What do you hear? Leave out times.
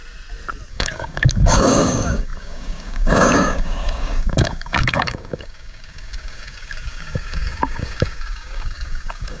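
Underwater sound from a camera held below the surface of a lagoon: a steady low, muffled water rumble dotted with small clicks.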